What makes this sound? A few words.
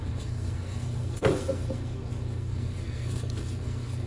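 knock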